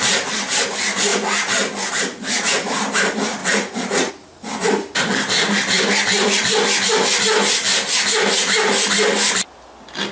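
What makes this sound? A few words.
hand saw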